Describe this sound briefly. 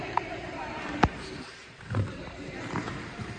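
Indoor ice rink ambience: a steady background hum with faint indistinct voices, broken by a few sharp clicks and knocks.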